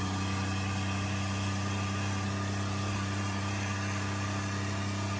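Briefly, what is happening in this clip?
New Holland 3630 tractor's diesel engine running while driving on the road, its pitch climbing slowly as it gathers speed.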